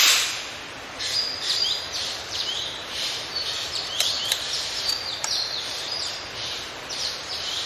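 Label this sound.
gunshot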